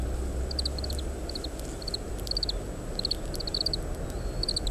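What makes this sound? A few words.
greenfinch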